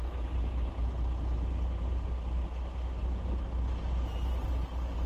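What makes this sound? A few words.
diesel engine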